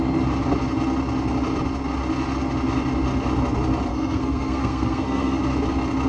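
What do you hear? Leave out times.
Off-road vehicle's engine idling steadily, with a few short sharp clicks.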